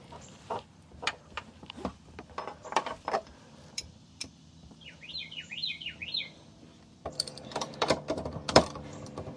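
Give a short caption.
Clicks, taps and knocks of metal seat-mounting hardware and tools as a Jeep Wrangler JLU rear seat is fitted and bolted to its floor mounts by hand.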